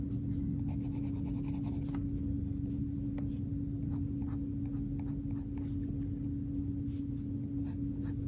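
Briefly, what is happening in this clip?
Pencil scratching across drawing paper in quick, closely repeated shading strokes, over a steady low hum.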